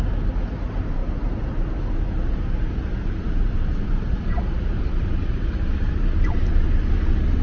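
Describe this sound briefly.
Street ambience of road traffic.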